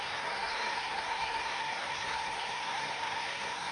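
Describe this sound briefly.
Model electric trains running on a layout: a steady whir of motors and wheels rolling on track, with a thin steady whine over it.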